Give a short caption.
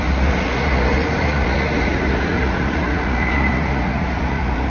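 Steady road traffic noise, a continuous rush of vehicles with a low rumble underneath.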